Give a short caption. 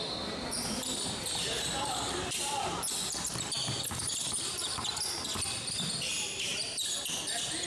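Basketball bouncing on a hardwood gym floor during live play, with sneakers squeaking in quick short chirps, over indistinct voices of players and spectators echoing in the hall.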